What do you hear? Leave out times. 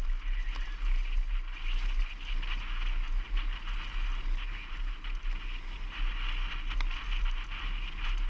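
Wind buffeting the microphone of a camera riding on a mountain bike descending a dirt trail at speed, with steady tyre noise and scattered clicks and rattles from the bike over rough ground.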